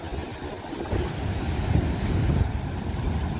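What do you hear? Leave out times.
Heavy sea surf breaking and foaming over boulders on a rocky shore, with strong wind buffeting the microphone.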